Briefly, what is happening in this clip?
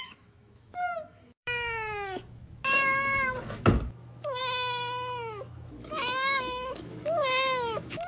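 A cat meowing over and over: two short, faint meows.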